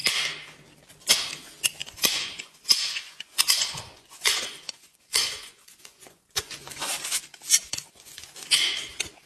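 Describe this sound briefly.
Farrier's hand tools working a horse's shod hoof.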